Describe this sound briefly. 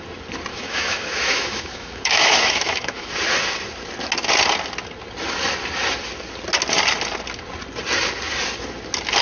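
Garden hose spray nozzle jetting water onto a crate of used lava rock filter media, a steady hiss with water spattering off the rocks.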